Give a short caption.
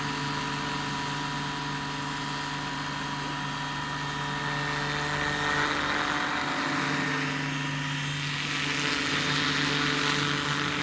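RC scale model helicopter, an AS350 B3 Ecureuil, flying and hovering with a steady whine from its rotors and motor.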